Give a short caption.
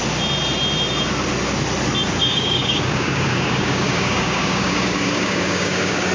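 Heavy diesel engine running steadily at close range, its low note shifting a couple of times.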